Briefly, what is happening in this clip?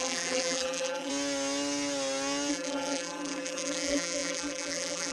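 Modified 2006 Ski-Doo Rev 600 snowmobile's two-stroke twin engine running hard at a steady high pitch while the sled skims across open water.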